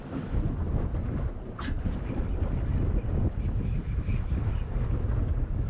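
Wind buffeting the microphone of a boat under way at sea, with water rushing past the stern. The sound is loud and steady.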